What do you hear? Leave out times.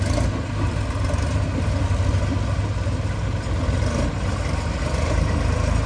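Diesel engines of a backhoe loader and tractors running steadily under work.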